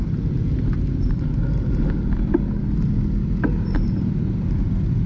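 Road rumble and wind on the microphone from a bicycle rolling over broken concrete and gravel, with scattered small clicks and rattles. A faint steady hum joins for a few seconds midway.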